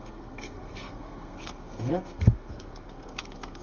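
Trading cards being flicked through by hand, a string of light clicks and card-edge ticks, with one louder tap about two and a half seconds in.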